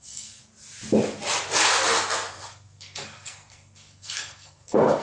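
Masking tape being pulled off the roll with a long rasping tear, followed by shorter scrapes and a sharp knock about four and a half seconds in.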